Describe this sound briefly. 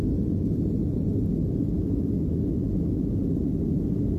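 Cabin noise inside a jet airliner climbing out after takeoff: the engines and rushing air as a steady low rumble.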